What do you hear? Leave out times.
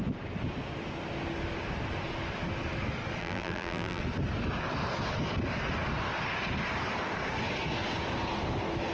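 Airliner engines running loud at the airport, a continuous deep roar with rushing noise.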